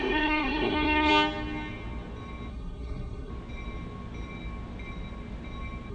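Diesel locomotive horn sounding a long chord that cuts off about a second in, followed by a bell ringing steadily at about one and a half strokes a second over a low rumble.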